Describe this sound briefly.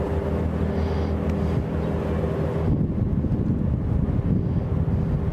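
A steady low engine drone with a few steady tones, with wind buffeting the microphone.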